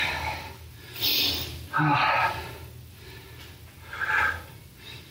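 A man breathing out in faint, short sighs, four times, winding down after a high-intensity workout.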